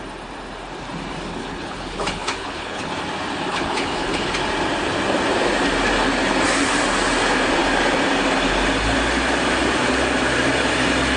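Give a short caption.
DB class 612 diesel multiple units running past, with engine drone and wheels on rail.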